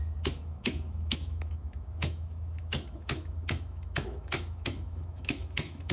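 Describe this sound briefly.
Circuit breakers in a GE PowerMark Gold load center being switched off one after another to cut power to the branch circuits.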